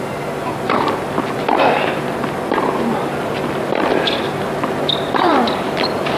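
Tennis ball being hit back and forth in a rally: sharp pops of racquet strings striking the ball and the ball bouncing on the court, about one a second.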